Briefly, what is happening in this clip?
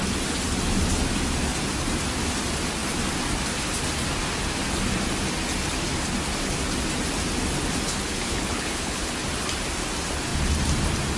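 Heavy rain falling steadily, with low rumbles of thunder swelling up a few times.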